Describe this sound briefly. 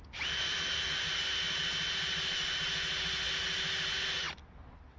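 Cordless drill drilling out the rivets in a metal spinnaker pole end.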